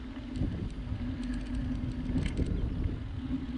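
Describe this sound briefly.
Wind buffeting and rumble on a GoPro Hero 7's microphone during a bicycle ride along a canal towpath, with a steady low hum throughout.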